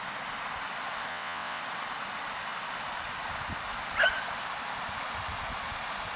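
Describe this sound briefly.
Beagle hounds giving tongue in a few short, distant cries over the steady rush of a rocky moorland stream. A couple of low buffets of wind hit the microphone.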